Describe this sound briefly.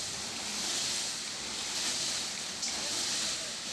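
PET bottle grinding plant machinery running steadily.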